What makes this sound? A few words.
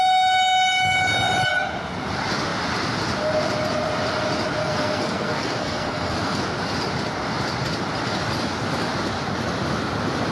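train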